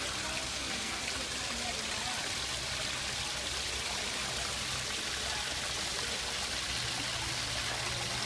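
Small waterfall splashing steadily into a rock pool; the sound of falling water drops off slightly right at the end.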